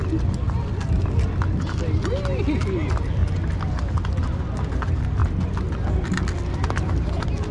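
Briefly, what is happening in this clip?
Ponies walking round a pony-ride ring, their hooves clip-clopping on the dirt, under scattered background voices and a steady low rumble.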